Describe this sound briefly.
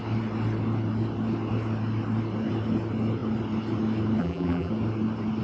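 Air bike's fan whirring steadily under an all-out sprint: a constant rush of air over a low hum.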